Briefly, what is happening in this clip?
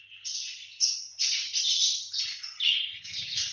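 A flock of budgerigars chattering and chirping without pause, many high calls overlapping.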